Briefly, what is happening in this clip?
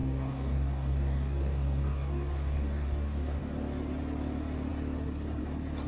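Engine of an off-road vehicle running steadily at an even pitch while driving over a dirt track.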